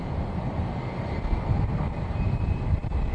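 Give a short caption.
Wind buffeting the microphone over the steady running of jet airliner engines.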